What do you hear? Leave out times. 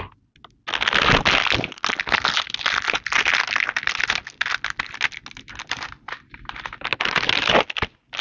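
Plastic packaging crinkling and crackling in irregular bursts as hands handle items, with sharp clicks from a small plastic lotion bottle.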